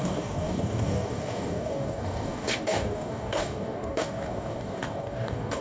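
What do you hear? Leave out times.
Skateboard on concrete paving.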